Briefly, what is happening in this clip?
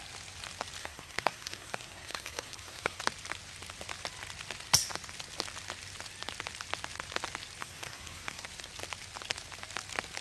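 Rain pattering on a tarp shelter: many small drop clicks over a steady hiss. A soft chirping call repeats through the first part and now and then later. There are two sharp knocks.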